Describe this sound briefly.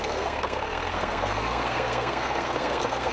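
Diesel engine of heavy earthmoving equipment running steadily under work.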